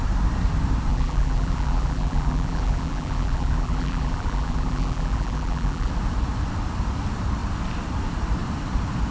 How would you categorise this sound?
Soundscapes > Nature